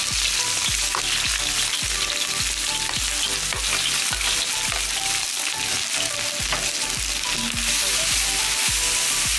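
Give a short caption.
Chopped onions and diced tomato sizzling in hot coconut oil in an iron kadai, a steady hiss full of small crackling pops.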